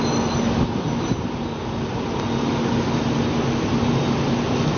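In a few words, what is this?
traffic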